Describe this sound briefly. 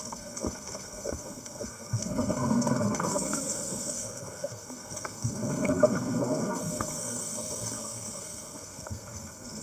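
Scuba diver breathing through a regulator underwater.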